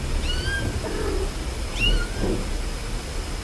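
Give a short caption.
Kitten mewing.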